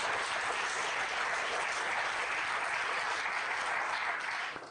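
Audience applauding steadily, the clapping dying away quickly near the end.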